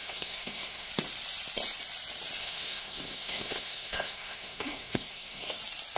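Sliced white radish sizzling in hot oil in a metal kadhai as it is stir-fried, with a steady hiss. A metal spatula scrapes and knocks against the pan every second or so.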